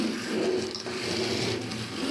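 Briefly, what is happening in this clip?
Small DC gear motors of an Arduino robot car whirring in short, irregular bursts. They start and stop over and over as the car is driven and halted, with silent gaps between the runs.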